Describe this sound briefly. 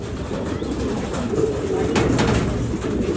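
Many domestic pigeons cooing, their low calls overlapping.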